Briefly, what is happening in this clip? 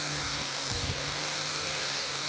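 Handheld angle grinder with a red abrasive disc running steadily against rusty steel, scouring rust off a planer part.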